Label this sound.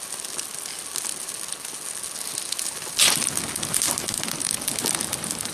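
campfire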